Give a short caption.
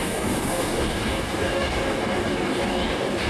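Hankyu 8000 series electric train running past and away, wheels rumbling on the rails with the steady whine of its Toshiba GTO-VVVF traction inverter.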